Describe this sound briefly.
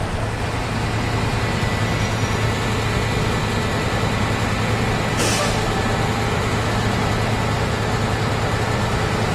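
Street traffic with a heavy vehicle's engine running as a steady low hum.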